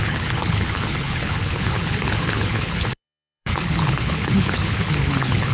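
Forest ambience: a steady hiss with many light scattered ticks and crackles, cutting out completely for about half a second around three seconds in.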